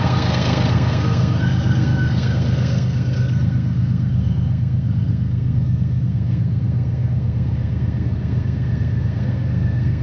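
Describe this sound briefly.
BNSF diesel-electric locomotives hauling an empty coal train up a grade, their engines giving a steady low drone. In the first part thin squeals come from the wheels on the curve.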